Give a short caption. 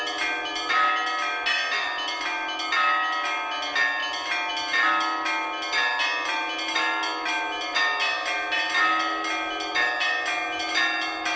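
Church bells ringing.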